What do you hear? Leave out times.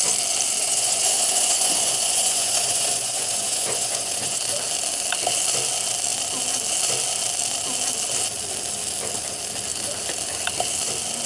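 Hot oil sizzling steadily in a stainless electric kettle as spicy hot-pot base ingredients fry.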